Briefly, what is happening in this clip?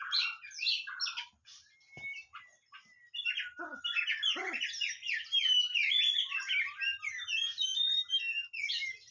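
Caged Oriental magpie-robin (kacer) singing a long, varied run of quick chirps and whistles.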